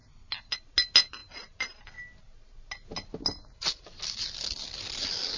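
Glass clinking: a dozen or so light, irregular clinks that ring briefly. In the last two seconds they give way to a steady hiss.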